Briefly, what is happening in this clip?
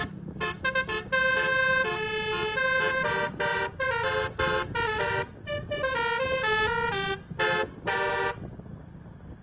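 Bus telolet horn: a multi-tone air horn playing a quick tune of changing notes with short breaks, over a steady engine hum.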